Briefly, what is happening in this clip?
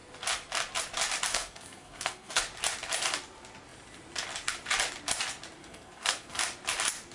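Rapid clicking and clacking of a 3x3x3 Rubik's cube's layers turned in fast bursts with brief pauses during a speedsolve.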